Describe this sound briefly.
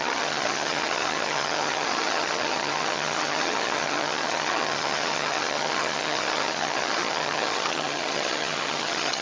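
A steady mechanical hum under an even rushing noise, unchanging throughout, of the kind made by building fans or pumps.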